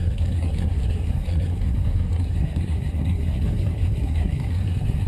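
Rat rod truck's engine running at low revs as the truck creeps along, a loud, steady low exhaust note heard from inside the cab.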